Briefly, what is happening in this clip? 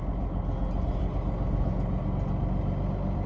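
MAN NL263 Lion's City city bus running along, heard from inside the passenger cabin: its MAN D2866 inline-six diesel and Voith automatic drivetrain give a steady low drone that swells a little now and then, with faint rising whines.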